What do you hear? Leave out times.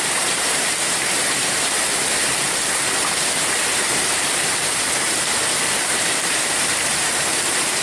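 Steady rain falling on plants and grass, an even hiss.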